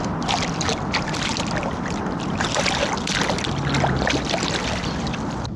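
Water sloshing and trickling around a fishing kayak's hull, with many small sharp ticks and splashes scattered through it. The splashes and ticks stop shortly before the end.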